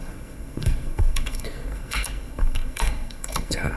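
Irregular clicking of a computer keyboard and mouse, about a dozen sharp clicks that begin about a second in.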